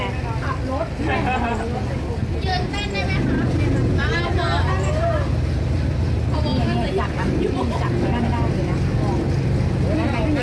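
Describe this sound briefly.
Boat engine running at a steady low drone, with people's voices talking over it.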